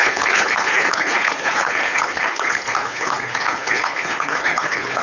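Small audience applauding, with one nearby person's claps standing out at about three a second.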